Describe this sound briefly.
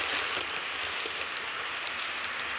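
Model train running past on the layout track: a black tank locomotive hauling maroon coaches. The motor and wheels on the rails make a steady rattling rumble, with rapid clicks.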